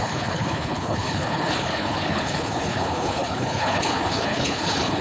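Jet airliner's engines running steadily as it rolls along the runway: a constant rushing noise with a thin steady whine. From about three and a half seconds in, sharp knocks from nearby road construction cut in, about one every two-thirds of a second.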